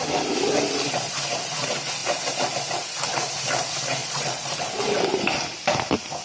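Almond halwa (ground almonds in ghee with milk and sugar) sizzling and hissing in a kadhai on high flame while a wooden spatula stirs and scrapes it, the added milk cooking off. Several sharp knocks near the end.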